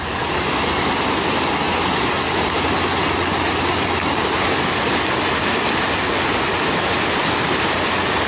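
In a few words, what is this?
floodwater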